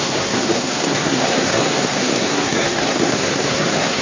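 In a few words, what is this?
rain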